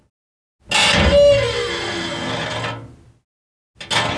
Foley Object Metal Oven Creaks Mono
Old Oven Metal Creaks (x20).
Gear: AKG C411 (x10) // Geofón (x10)